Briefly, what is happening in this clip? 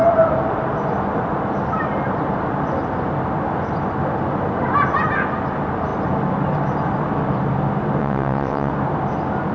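Steady hum of distant traffic on a city highway, cars passing far off.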